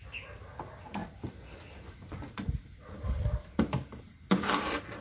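Handling noise of a TV power-supply board on a wooden workbench: scattered clicks and knocks, with a short scraping rustle about four and a half seconds in. A bird chirps in short notes in the background.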